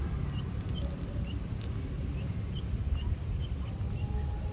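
Steady low rumble on the microphone, with a faint high chirp repeating about twice a second.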